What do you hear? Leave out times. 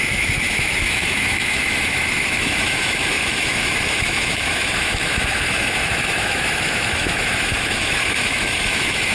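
Flooded creek running high and fast, the brown water rushing steadily and washing over the edge of a paved trail.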